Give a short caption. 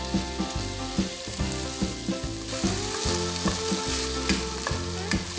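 Chicken breast pieces sizzling in hot oil in a coated wok while a spatula turns them. The spatula clacks and scrapes against the pan many times.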